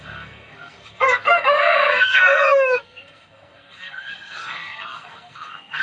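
Aseel rooster crowing once, about half a second in, a call of nearly two seconds that drops in pitch at the end. Chickens cluck softly after it.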